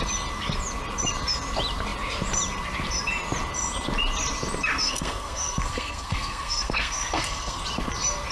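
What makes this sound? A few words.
birds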